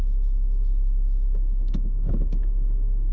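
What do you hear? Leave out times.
Steady low rumble of a vehicle in motion, heard from inside.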